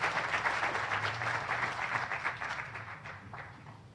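Audience applauding a speaker's introduction; the clapping thins out and dies away about three and a half seconds in.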